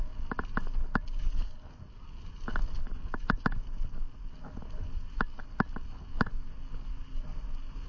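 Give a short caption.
Bicycle riding on a paved trail: a steady low rumble of wind rushing over the microphone, with frequent irregular clicks and rattles from the bike over the pavement.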